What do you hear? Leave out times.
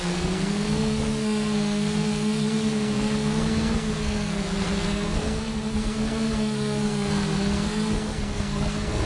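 Electric motors and propellers of a Y6 hexacopter droning steadily, their pitch wavering up and down as the throttle shifts, with a thin high whine over it. Heard up close from the camera mounted on the craft.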